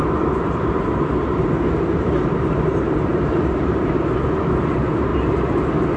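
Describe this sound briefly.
Inside a moving MTR Tuen Ma line C-Train electric train: steady running noise of wheels on rail and car body, a dense rumble with a faint steady high whine over it, holding an even speed.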